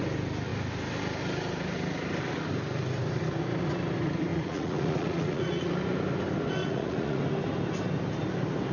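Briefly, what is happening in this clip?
Steady street traffic noise of passing vehicles.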